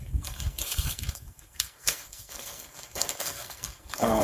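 Paper rustling and light plastic clicks as a manual and papers are tucked into a plastic pistol hard case.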